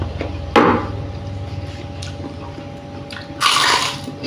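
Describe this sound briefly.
Close-up eating sounds of a person chewing fried rice eaten by hand, with scattered small clicks and taps of fingers on the plate.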